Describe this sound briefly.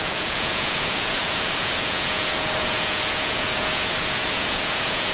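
Steady whine of an F-27C Stryker's electric pusher motor and propeller in flight, a constant tone under loud rushing wind noise on the onboard camera's microphone.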